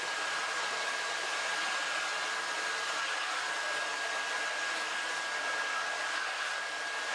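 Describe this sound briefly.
Nilfisk GM80 canister vacuum cleaner running steadily: a constant rush of air with a thin, steady high whine through it.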